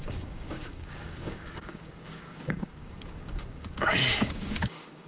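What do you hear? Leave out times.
Sheet-metal intake airbox being handled and worked into place.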